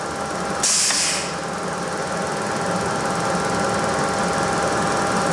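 Cincinnati Model 2OM centerless grinder running a steady automatic infeed cycle, with a short hiss of compressed air about half a second in as the air cylinders retract the infeed, eject the ground part and feed in a new piece.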